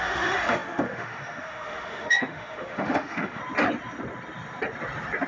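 Caterpillar D8T bulldozer's diesel engine running as its steel tracks climb onto a lowboy trailer, with sharp metallic clanks and a brief high squeal of track on the steel ramps and deck. The engine noise drops about a second in, and the clanks come in the middle of the clip.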